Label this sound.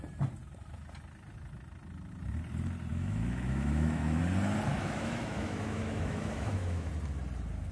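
4x4 engine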